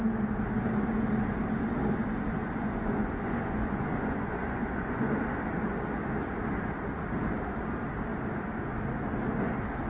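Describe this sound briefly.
Keihan 3000 series electric train running through an underground tunnel.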